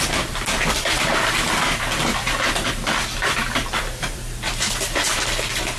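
Plastic bag of shredded mozzarella crinkling and rustling as cheese is pinched out and sprinkled over broccoli in aluminium foil pans, in a string of irregular crackles and light ticks over a steady low hum.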